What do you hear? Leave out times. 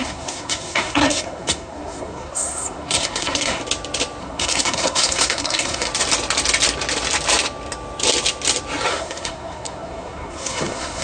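Scattered clicks and knocks of a baking tray and oven door being handled as a tray of sausage bread rolls goes into the oven.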